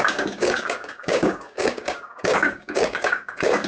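Nerf Ghost Ops Shadow ICS-6 dart blaster being primed and fired in quick succession: a rapid series of sharp plastic clacks from the slide and spring shots, mixed with the clatter of plastic cups being knocked down by the darts.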